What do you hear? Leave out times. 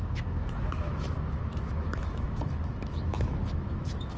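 Pickleball play.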